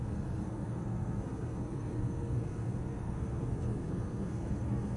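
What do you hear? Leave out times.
Car driving on a town road, heard from inside the cabin: steady engine and tyre rumble.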